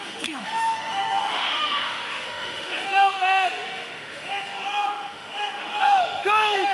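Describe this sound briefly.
Spectators and coaches shouting and calling out over one another in a gym during a wrestling match, with four dull thumps spread through it.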